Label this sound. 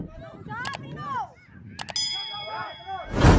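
children shouting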